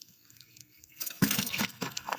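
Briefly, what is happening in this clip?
A landed giant snakehead (toman) thrashing on the wooden floorboards of a boat, with light clicks and rattles.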